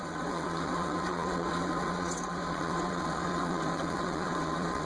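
A steady low hum with an even hiss of room noise underneath.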